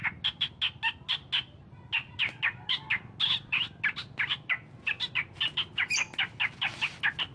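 A man making rapid kissing chirps with pursed lips to call a caged songbird, about three short squeaks a second, stopping near the end.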